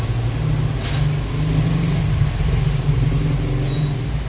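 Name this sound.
vehicle engine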